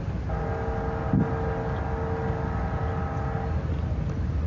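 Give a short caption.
Train horn sounding long chord blasts.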